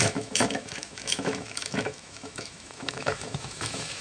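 Lego bricks being handled and fitted together by hand: faint small plastic clicks and rustles, with a brief louder cluster right at the start and scattered ticks after.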